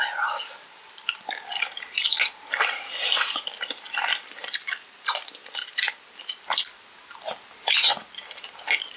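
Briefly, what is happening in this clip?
Close-up sounds of someone chewing soft gummy jelly: wet mouth clicks and smacks at irregular intervals.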